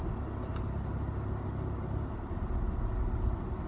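Steady low rumble of a car heard from inside its cabin, with two faint clicks a little under a second in.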